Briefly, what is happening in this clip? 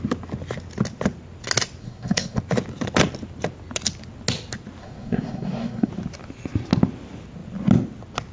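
A Nikon D90's battery being pushed into its compartment and the plastic battery door worked shut, with a series of sharp irregular clicks and knocks from handling the camera body.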